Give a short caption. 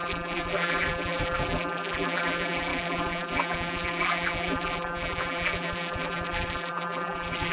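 Water trickling and dripping off a lift net as it is raised out of the river.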